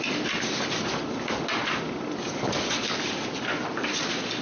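Sheets of printer paper being handled and shuffled, giving a series of irregular short rustles and crinkles.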